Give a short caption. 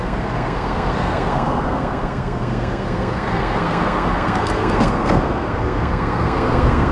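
Steady rush of road and wind noise from riding a bicycle on a road with motor traffic.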